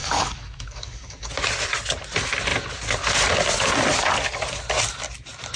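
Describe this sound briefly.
Sheets of paper being handled and stacked, rustling and crinkling in irregular bursts.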